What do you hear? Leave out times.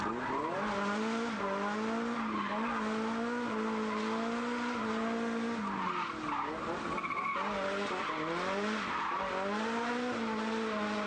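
Drift car's engine held high in the revs while the rear tyres skid and squeal through continuous slides. The revs dip and climb back several times as the car changes direction.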